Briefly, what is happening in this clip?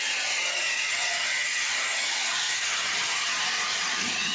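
Angle grinder with a cut-off wheel cutting into a pickup truck bed's wheel well, running continuously, its pitch wavering as the disc bites into the material.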